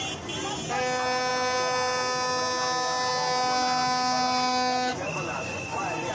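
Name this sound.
horn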